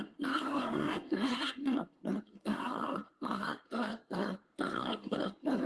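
Wild pig grunting over and over in a quick series, about two rough grunts a second, the later ones shorter.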